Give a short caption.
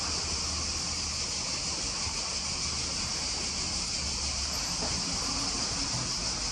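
A steady high-pitched hiss, even and unbroken, over a faint low rumble; no distinct knocks or other events.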